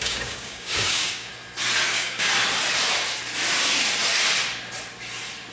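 A gloved hand wiping across a plastic cutting board, making a run of rubbing swishes over about five seconds, with a steady low hum underneath.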